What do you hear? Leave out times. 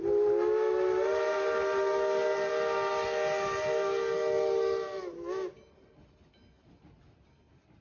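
Steam whistle of 1907 Baldwin 0-6-0 locomotive No. 58 blowing four multi-toned blasts, long, long, short, long, the standard signal for a road grade crossing. After the last blast the train is heard more quietly as it runs past.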